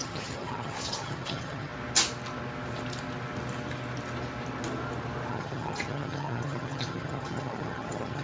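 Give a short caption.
Wet chewing and lip smacks of someone eating stir-fried pork intestine.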